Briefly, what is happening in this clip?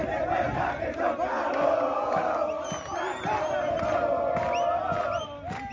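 A group of footballers chanting and shouting together in a celebration huddle after winning.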